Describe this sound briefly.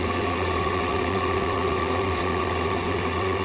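Small motorboat's engine running steadily under way.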